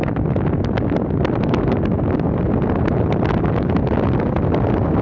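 Steady wind rushing over the microphone from a moving car, with road noise underneath.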